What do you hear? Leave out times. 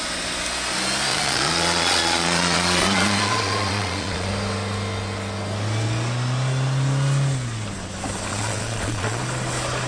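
Petrol Mahindra Thar's turbocharged four-cylinder engine revving hard under load as the stock 4x4 climbs a steep dirt slope.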